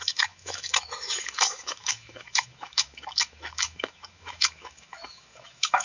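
Close-up chewing and wet lip-smacking of a person eating a mouthful of buffalo meat by hand, sharp smacks coming about three a second.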